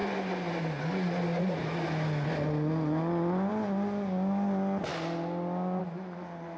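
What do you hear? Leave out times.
Two rally cars driven hard on a stage, one after the other.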